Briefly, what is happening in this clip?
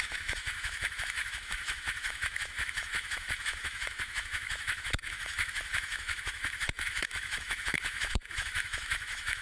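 A sled dog running in harness, heard from a camera mounted on its harness: a steady rapid patter of paws and harness movement, with a few sharp knocks against the camera.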